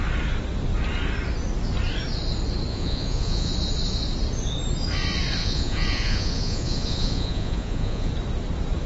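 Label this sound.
bird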